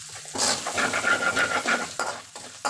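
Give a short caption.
Steel spatula scraping and stirring chopped onions in oil in a metal kadhai, the oil sizzling over a high flame.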